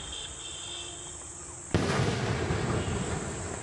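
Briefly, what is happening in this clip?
Suryakala Marvel aerial firework shell: a sharp bang of the launch.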